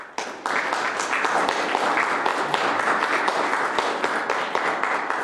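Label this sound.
applause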